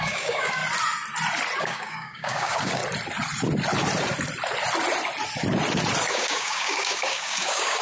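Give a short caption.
Floodwater splashing and trickling in a waterlogged street while rain falls on the water.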